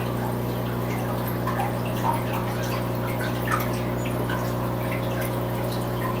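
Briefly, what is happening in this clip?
Aquarium running: a steady low hum from its pump or filter, with scattered small drips and splashes of water at irregular moments.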